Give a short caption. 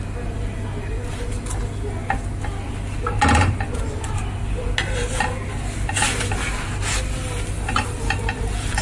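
Cheese sandwich toasting on a flat griddle, sizzling faintly under a steady low hum. A slotted spatula scrapes and taps as it presses and shifts the sandwich.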